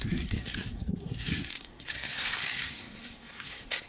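Crunching footsteps on frozen, icy ground at the edge of an iced-over pond, in two bouts about a second and a half and two and a half seconds in. A low rumble on the microphone runs through the first second and a half, and there is a sharp click near the end.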